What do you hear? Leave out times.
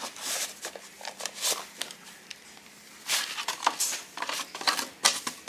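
Woven plastic sack rustling and crinkling as it is handled, with soil put into it and scooped with a cut-down plastic jug: a string of short rustles and scrapes.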